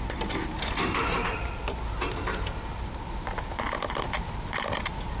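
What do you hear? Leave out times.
Budgerigar pecking and moving on the cage's wire grid floor: scattered faint ticks and taps.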